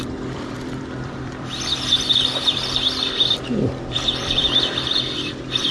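A spinning reel is cranked in short spells while a hooked fish is played. Birds chirp over a steady low hum.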